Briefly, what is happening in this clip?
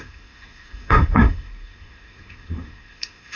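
Metal bar clamps being unscrewed, taken off a glued wooden workpiece and set down on a wooden workbench. It comes as an irregular series of clicks, knocks and clatters, with handling noise in between.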